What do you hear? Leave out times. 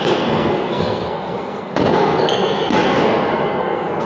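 Tennis ball knocks during a point.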